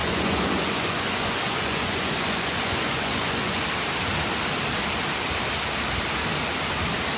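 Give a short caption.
Heavy thunderstorm rain pouring steadily, an even hiss.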